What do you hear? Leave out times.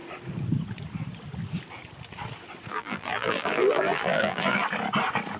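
Excited dogs whining and barking in intermittent bursts.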